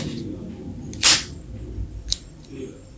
Sound effects > Objects / House appliances
Apple airpods case opening and closing.